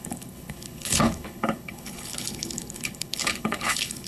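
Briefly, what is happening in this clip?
Close-miked chopsticks working soft food on a plate, picking up kimchi, a slice of smoked pork-belly bacon and fried egg, in a run of small scattered clicks and soft squishy sounds.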